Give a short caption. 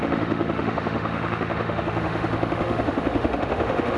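Bell 212 helicopter hovering low during a snorkel water pickup, its two-bladed main rotor giving a rapid, steady chop over the steady hum of its engines.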